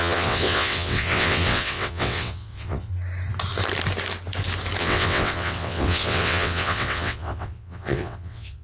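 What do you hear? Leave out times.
Postal packaging being opened by hand: paper and plastic wrapping crinkling, crackling and tearing in dense runs.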